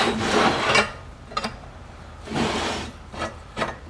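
Cut steel pieces sliding and scraping across a metal table top in two scrapes, the louder one at the start and another about two and a half seconds in, with a few light metal clinks as they are set against each other.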